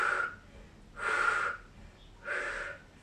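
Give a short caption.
A woman breathing out hard with each standing leg kickback.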